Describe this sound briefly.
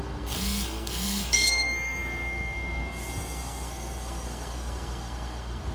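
A GWR Class 158 diesel multiple unit idling at the platform with a steady low rumble.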